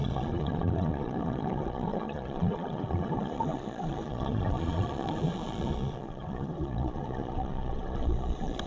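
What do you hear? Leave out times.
Underwater ambience picked up by a diver's camera: a steady rushing hiss.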